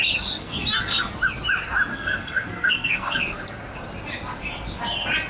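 Outdoor birdsong: several birds chirping and calling, with a run of about nine quick, evenly spaced notes, about four a second, in the middle.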